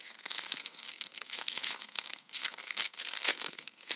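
Foil wrapper of a Topps trading-card pack being torn open and crinkled by hand, a dense run of crackling that stops near the end.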